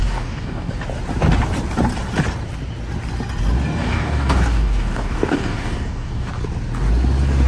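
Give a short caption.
A Suzuki Jimny's engine driving over rough off-road ground, its low rumble swelling and easing several times, with sharp knocks from the vehicle over the terrain.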